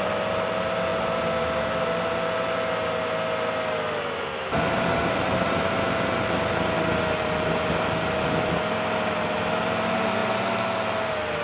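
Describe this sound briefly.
Small quadcopter drone's motors and propellers whirring, a steady whine that shifts slightly in pitch.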